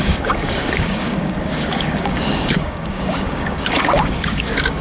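Shallow river water splashing and sloshing as a landed zander is held in it and moves its tail, with scattered small splashes and a sharper hit a little under three seconds in.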